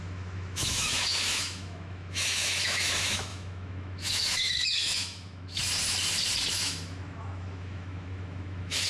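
Aerosol spray can sprayed in five short hisses of about a second each, over a steady low hum.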